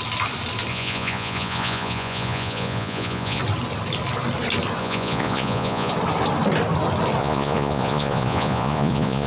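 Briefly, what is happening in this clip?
Spice-marinated chicken pieces and their crumbly spice crust deep-frying in oil in a wok: a steady sizzle thick with fine crackles, with a few louder pops.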